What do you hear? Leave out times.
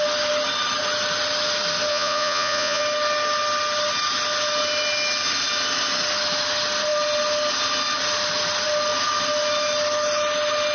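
CNC router spindle running with a steady whine while its bit carves a relief pattern into a wooden board, with the hiss of the cut wood.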